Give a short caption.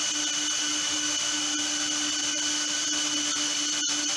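Cooling fans of an Arista 7150S data-centre switch running: a steady whir with a constant low hum and a high whine over a hiss.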